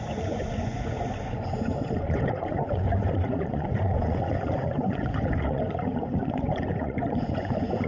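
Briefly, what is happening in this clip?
Underwater sound of scuba divers breathing through their regulators: a steady muffled rumble with irregular bursts of bubbling as exhaled air streams out and rises.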